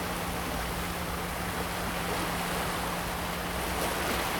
On the banks of the river
Zoom H2n MS+XY